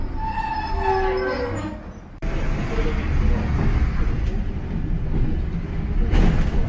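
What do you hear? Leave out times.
Hiroshima Electric Railway 700-series tram running, heard from inside near the driver's cab: a steady low rumble of wheels and motors.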